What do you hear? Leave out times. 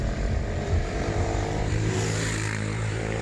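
Car driving on a city road, heard from inside: steady road and wind noise.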